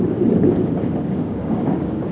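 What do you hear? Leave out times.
Steady rushing rumble of an Osaka Municipal Subway 20 series train running, heard from inside the car, with another train passing close alongside.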